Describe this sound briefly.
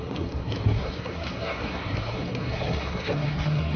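Steady low hum and wash of open water at the shoreline.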